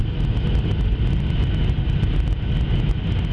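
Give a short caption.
Steady jet airliner cabin noise heard from a window seat near the wing: an even engine hum and rush of air with a few steady whining tones held throughout, as the aircraft flies on approach.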